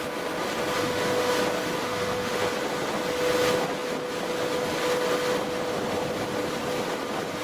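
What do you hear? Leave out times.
Passenger ferry under way: a steady engine drone with a constant hum, over the rush of the wake along the hull.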